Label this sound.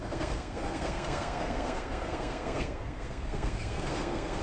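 freight train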